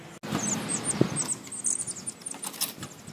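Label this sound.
chick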